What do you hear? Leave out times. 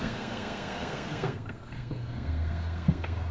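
Tyre-changer machine at work fitting a truck tyre onto a steel wheel: repeated clanks and knocks of metal and rubber.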